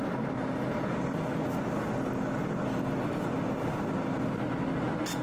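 Kitchen appliance fan running with a loud, steady rushing noise and a low hum. A quick series of light clicks begins near the end.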